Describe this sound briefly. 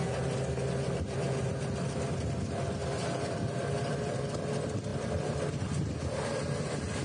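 Ride in a motor vehicle: a steady engine drone and road noise.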